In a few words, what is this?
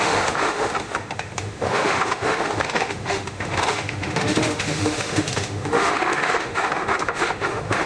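plastic bag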